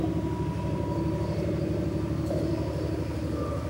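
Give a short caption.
A steady low mechanical hum with an even, buzzy drone.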